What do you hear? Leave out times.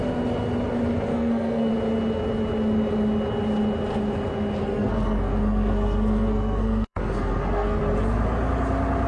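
MCW Metrobus engine and transmission heard from inside the upper deck while the bus is moving.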